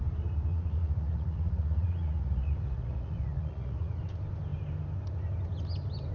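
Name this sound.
birds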